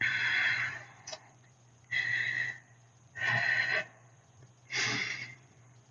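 A woman breathing audibly while holding a forearm plank: five breaths in a row, about one every second and a half.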